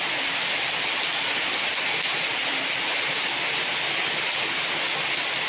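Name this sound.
rain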